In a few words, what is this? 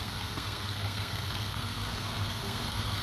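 frying meat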